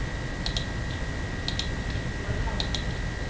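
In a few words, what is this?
computer mouse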